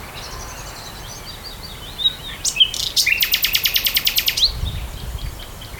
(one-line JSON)
{"title": "Den Haag, Markenseplein, Den Haag, Nederland - Bird and joggers in the dunes", "date": "2021-05-12 07:47:00", "description": "Bird and joggers in the dunes.\nRecorded with Zoom H2 with additional Sound Professionals SP-TFB-2 binaural microphones.", "latitude": "52.09", "longitude": "4.25", "altitude": "13", "timezone": "Europe/Amsterdam"}